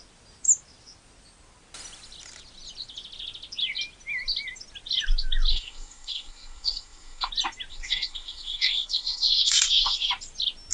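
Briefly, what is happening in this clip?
Several songbirds singing and calling in a morning chorus, many short high chirps and trills overlapping.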